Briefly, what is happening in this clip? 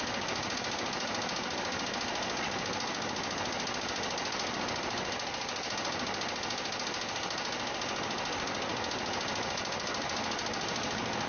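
Alpha-configuration, air-charged Stirling engine built from a Chrysler RV2 car air-conditioning compressor, running steadily with no load. It makes a fast, even mechanical clatter.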